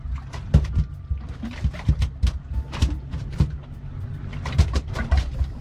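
Choppy water slapping against the fiberglass hull of a small boat at sea: a steady low rumble with irregular sharp splashes and knocks, several a second.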